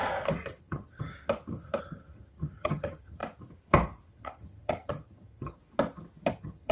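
Screwdriver turning an electrical outlet's mounting screw into the wall box: a string of faint, irregular clicks and ticks.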